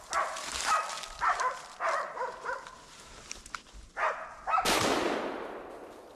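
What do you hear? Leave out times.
Hunting laikas barking in short bursts.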